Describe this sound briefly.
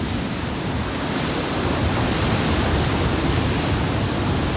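Ocean surf breaking and washing over rock ledges.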